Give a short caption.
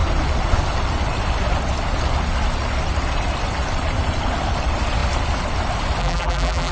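Small river running steadily over its bed, an even, unbroken rush of flowing water.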